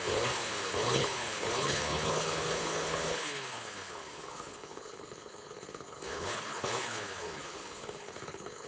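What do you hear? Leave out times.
Homelite Super XL two-stroke chainsaw, just started from cold, idling and being revved up and back down several times.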